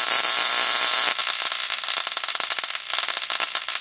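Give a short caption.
High-voltage arc from an oil-filled ignition coil, driven through a 4.7 µF current-limiting capacitor, crackling and hissing continuously across the spark gap.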